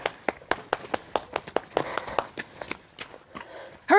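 A person clapping their hands quickly and evenly, about five claps a second for roughly two and a half seconds, then a few softer claps trailing off. The claps are a hurry-up signal to get children moving.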